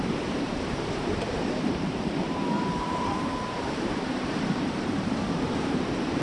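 Rushing whitewater of a river rapid churning around an inflatable raft, a loud, steady wash of water noise.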